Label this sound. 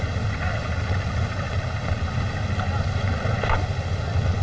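soundtrack hiss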